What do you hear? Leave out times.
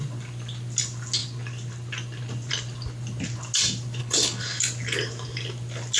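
Chewing and wet mouth smacks while eating boiled shrimp and mussels by hand, with several sharp clicks and smacks scattered through. A steady low hum runs underneath.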